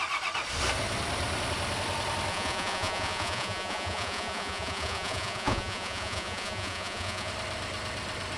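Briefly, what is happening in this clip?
1995 Chevy Silverado pickup's engine just started and idling steadily, with a tick that the owner has been told comes from the lifters.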